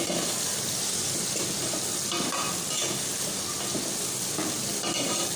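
Sliced onions sizzling in hot oil in a steel pot, stirred with a spoon that scrapes and knocks against the pot a few times.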